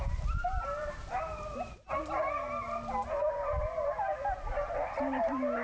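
A large pack of beagles baying together, many hound voices overlapping in drawn-out, wavering howls, broken off for an instant about two seconds in.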